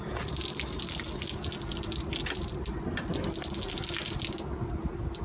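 Hot water poured from an electric kettle splashing and running over a painted motorbike fuel tank, the splashing stopping about four and a half seconds in.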